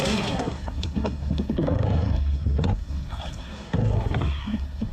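A hooked fish thrashing and splashing at the water surface beside a kayak, loudest in the first half-second. A few sharp clicks and knocks follow as the fish is lifted out on the line.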